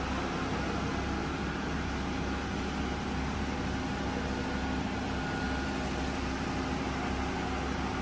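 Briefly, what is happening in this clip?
Walk-behind floor scrubber-dryer running steadily: an even motor and suction noise with a few steady tones held over it, at constant loudness throughout.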